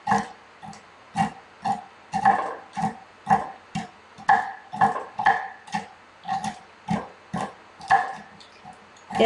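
Chef's knife chopping roasted shelled pistachios on a wooden cutting board: steady chops about two a second, each a short knock of the blade through the nuts onto the wood. The chopping stops about a second before the end, when a voice begins.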